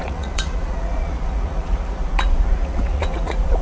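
Drinking water from a glass, with a few light clinks of the glass about half a second, two and a half and three and a half seconds in, over a low rumble of clothing rubbing against the microphone.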